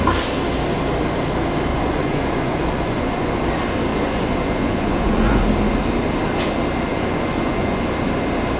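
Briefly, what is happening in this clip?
Inside a Washington Metro 3000-series railcar running through a tunnel: a steady rumble of wheels on rail.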